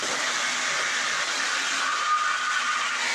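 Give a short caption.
Angle grinder cutting into a steel chassis frame rail, running steadily with a steady high grinding noise.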